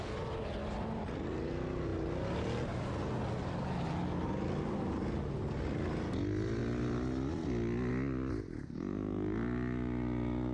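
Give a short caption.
Off-road vehicle engines revving and running hard, their pitch rising and falling repeatedly.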